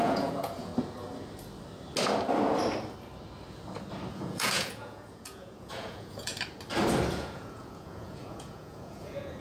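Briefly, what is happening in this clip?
Clicks and knocks of hand tools and metal parts while a Stihl MS 660 chainsaw is being taken apart on a wooden bench, around the carburetor.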